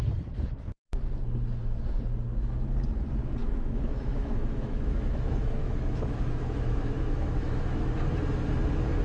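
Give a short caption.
Off-road SUV's diesel engine labouring up a rocky slope, revving up and falling back, with wind on the microphone.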